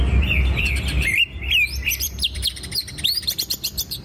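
Caged green leafbird (cucak ijo) singing: a few chirps over a low steady rumble at first, then from about a second and a half in a rapid-fire run of sharp, high notes and rising whistles.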